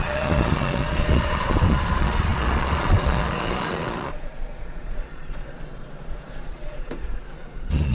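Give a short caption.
Vehicle-mounted electric winch running under load as it drags a disabled side-by-side up a sandstone slope: a steady whine over a low rumble, which breaks off and starts again abruptly several times.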